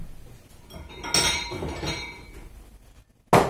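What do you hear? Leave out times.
Kitchenware being handled: a ceramic bowl set down on a plastic cutting board.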